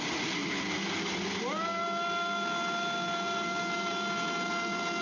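A pack of 50 cc two-stroke motocross bikes revving at the start gate. About a second in, the engines rise sharply in pitch as the riders launch off the line, then hold a high, steady note at full throttle.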